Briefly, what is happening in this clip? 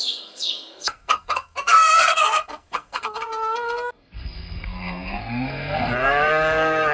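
A series of different animal and bird calls, one after another, with many short high chirps.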